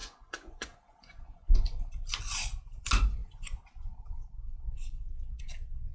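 A stack of 2022 Topps Series 1 baseball cards being flipped through quickly by hand. The cards slide and snap against each other in sharp clicks and short scrapes, the loudest about two and a half seconds in, over a low rumble.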